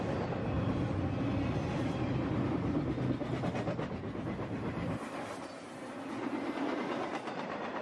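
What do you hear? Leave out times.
Intermodal freight train rolling past close by, a steady rush of wheel noise with the cars' wheels clacking over the rail joints.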